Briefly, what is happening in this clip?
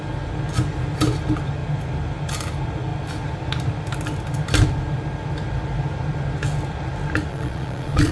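Hot-air rework gun blowing steadily while a small tool scrapes and picks at heat-softened glue in a plastic metal-detector housing, giving scattered sharp clicks.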